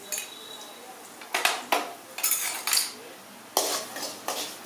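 Metal spoon clinking and scraping against an aluminium kadai as a spice tempering is stirred: a run of sharp clanks and scrapes starting about one and a half seconds in.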